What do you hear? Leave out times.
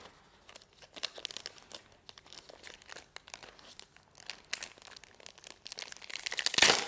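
Plastic film and paper packaging crinkling and rustling as a mini laptop is unboxed by hand. The rustles come in irregular bursts.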